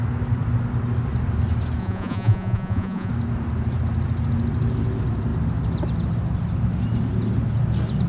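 Birds chirping outdoors, with a long, fast, high trill from about three and a half to six and a half seconds in, over a steady low hum.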